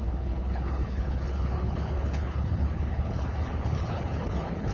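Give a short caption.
Bus engine and road noise heard from inside the cab while driving at highway speed: a steady low rumble.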